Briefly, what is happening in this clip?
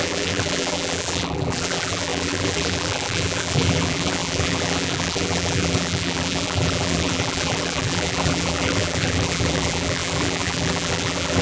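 Handheld shower sprayer hissing and splashing steadily as it rinses a Rottweiler's wet coat in a stainless steel grooming tub.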